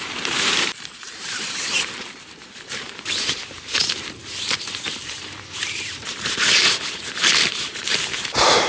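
Polyester tent flysheet rustling and crinkling in irregular bursts as it is pulled out and spread over dry leaf litter.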